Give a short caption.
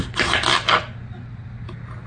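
Kitchen knife slicing through a crisp green apple on a wooden cutting board: crunching cuts and taps of the blade on the board, in three short runs.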